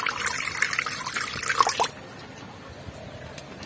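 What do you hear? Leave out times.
Water poured from a jug into a metal wok, splashing and trickling on the metal as the wok is rinsed.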